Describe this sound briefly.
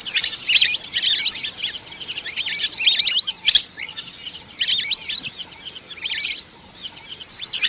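Recorded wild duck calls played as a hunting lure.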